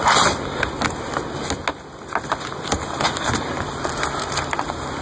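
Corrugated plastic split loom on a car's wiring harness being pried open and handled: scattered irregular clicks and crackles with some rustling.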